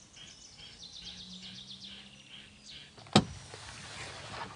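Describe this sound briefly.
Birds chirping and a faint high trill in the open air.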